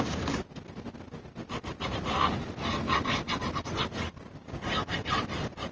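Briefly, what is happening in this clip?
Soft rustling and rubbing of paper, in several short spells, as a paper cutout is handled and a fine-tip glue bottle is run along its edges.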